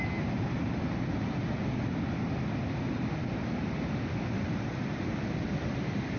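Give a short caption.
Ocean surf breaking on a sandy beach: a steady wash of waves swelling and easing, with wind on the microphone adding a low rumble.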